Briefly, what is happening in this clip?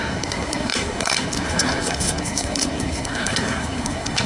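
A sharp screwdriver prying staple pins out of a recliner's fabric backing: scattered sharp metal clicks and scratches.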